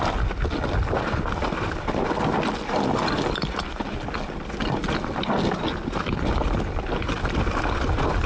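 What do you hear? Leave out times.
Mountain bike rolling down a loose rocky trail: a steady clatter of many small irregular knocks as the tyres go over stones and the bike rattles, over a constant low rumble.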